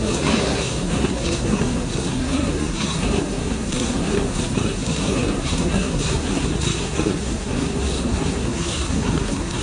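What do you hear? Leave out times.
Domestic cat purring, a faint steady low rumble close to the microphone while she rests on a lap and is stroked on the cheek.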